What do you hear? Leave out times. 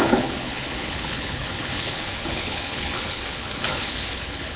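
Marinated shark steaks sizzling on a gas grill, a steady hiss, broken by sharp clicks and knocks of a spatula on the grates as the steaks are turned.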